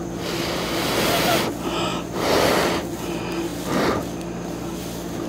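Breath blown by mouth in puffs across wet acrylic paint on a canvas, pushing a small patch of white paint over the colours. There are three puffs: a long one about half a second in, a shorter one at about two and a half seconds, and a brief one about four seconds in.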